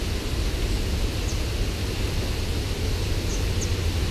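Outdoor bush ambience: a steady low rumble and hiss, with a few faint, short, high bird chirps.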